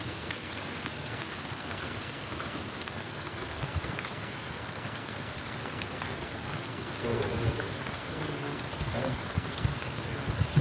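Steady rain falling on a wet paved courtyard: an even hiss with scattered close drop ticks. Faint voices murmur briefly about two-thirds of the way in.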